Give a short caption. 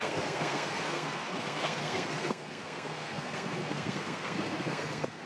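Wind on the microphone over sea waves, a steady noise with a low hum underneath.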